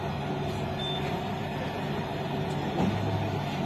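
Steady running noise inside a moving tram carriage, with a low hum underneath.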